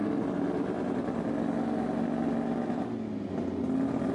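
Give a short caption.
Turbocharged Mazda 13B two-rotor rotary engine in a Datsun drag car running at a steady held speed.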